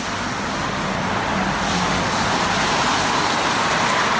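Road traffic, with a car passing that swells about halfway through and fades near the end.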